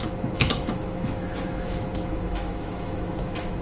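Computer keyboard keys and mouse buttons clicking a few times, irregularly, over a faint steady hum.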